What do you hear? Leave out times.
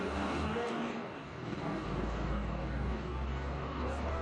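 Road traffic close by.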